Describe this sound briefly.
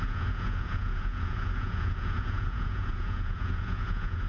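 Bushcaddy ultralight floatplane's engine and propeller droning steadily in flight on the approach to a water landing, heard from a camera mounted outside the aircraft on the float struts.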